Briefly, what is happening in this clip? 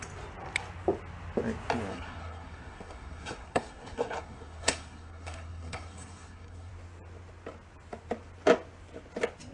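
Scattered clicks, taps and short scrapes of a screwdriver prying at the plastic clips on an engine's fan shroud.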